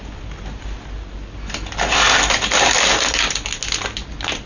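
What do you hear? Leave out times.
Plastic wrappers of Magnum Mini ice cream bars crinkling as they are taken out of their cardboard box and handled. The crinkling comes in repeated bursts separated by quiet handling.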